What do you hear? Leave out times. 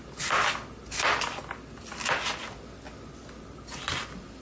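Chef's knife slicing a bell pepper into strips on a plastic cutting board.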